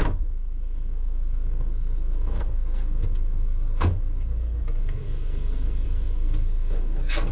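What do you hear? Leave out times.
New THACO truck's engine running while the truck is driven, heard from inside the cab as a steady low rumble.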